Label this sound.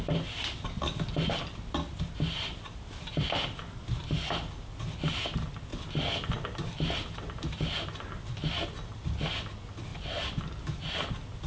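bearing press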